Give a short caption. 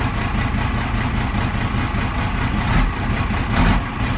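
First-generation Dodge Cummins 5.9 L 12-valve inline-six turbo diesel idling steadily after a cold start, heard from inside the cab through its hood stack.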